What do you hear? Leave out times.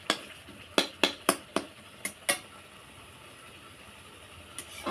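Masala being roasted in hot oil in a pan, stirred with a cooking spoon that knocks and scrapes against the pan in irregular bursts over a steady low sizzle. Oil is separating from the masala, the stage at which it is nearly fully roasted.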